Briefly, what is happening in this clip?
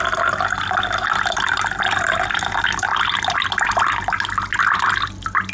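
Coffee poured in a thin stream into a glass Kilner jar mug. The pitch of the filling rises steadily as the jar fills.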